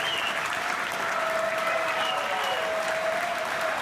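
Concert audience applauding and cheering.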